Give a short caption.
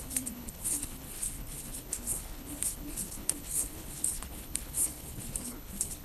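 Knitting needles clicking faintly and irregularly, with the soft rustle of yarn, while rows of stockinette are worked.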